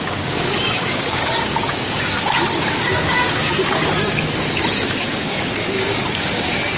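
Shallow, clear creek trickling steadily over stones and rocks, faint and even.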